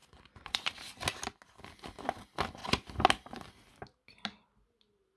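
A folded paper instruction leaflet being unfolded by hand: a run of paper rustling and crackling for about four seconds, dying down to a few faint ticks near the end.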